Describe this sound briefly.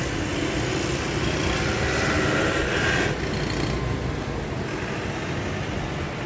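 Steady low vehicle rumble.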